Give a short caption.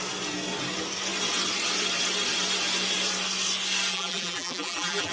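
Pressure washer running with a steady motor hum while its spray hisses against the window glass.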